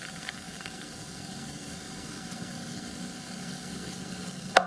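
A steady low mechanical hum with one sharp click near the end.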